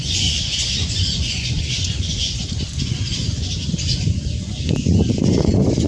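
Birds chirping in the trees, a dense high twittering, over a low rumble of wind on the microphone that grows louder about five seconds in.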